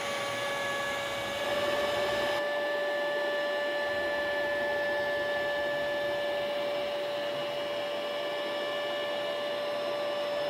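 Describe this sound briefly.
DeWalt router serving as the spindle of a 3040 hobby CNC machine, running at high speed with a steady high whine as its bit cuts circles in thin lauan plywood.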